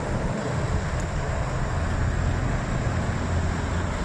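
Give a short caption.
Iveco Stralis 460 Euro 6 truck's diesel engine idling steadily.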